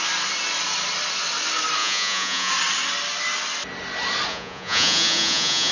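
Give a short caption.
Power tools at work on framing lumber: short runs of a drill driving screws, its whine dropping in pitch as each screw pulls tight.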